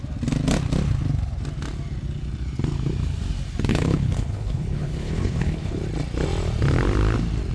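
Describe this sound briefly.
Enduro motorcycle engines running and revving in repeated short bursts, with pitch rising and falling.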